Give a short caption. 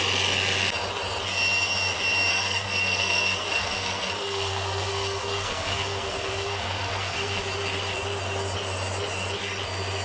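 Electric random orbital sander with a dust-extraction hose spinning up and running steadily with a high whine as it sands down an old repair on a fibreglass boat hull.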